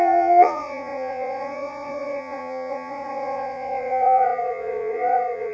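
Husky howling: one long howl that holds a steady note for about a second, breaks suddenly to a new pitch, then slides slowly downward.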